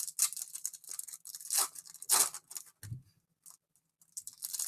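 A Topps Finest Bundesliga trading-card pack wrapper being torn open by hand: a run of short, irregular tearing and crinkling sounds, loudest about two seconds in.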